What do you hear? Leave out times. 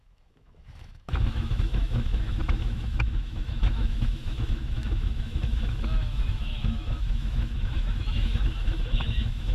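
Speedboat running fast over choppy water: a steady engine drone with wind and spray.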